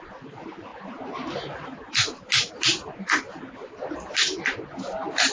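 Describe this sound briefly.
A smartphone's mid-frame being pried off by hand, its clips snapping loose one after another: about a dozen sharp, irregular clicks, some in quick pairs.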